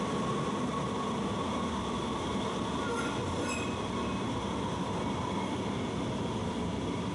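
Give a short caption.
San Francisco Muni Metro light rail vehicle running through a rail tunnel, heard from outside the rear of the car.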